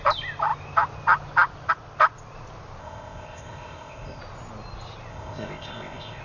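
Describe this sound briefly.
Wild turkey hens calling.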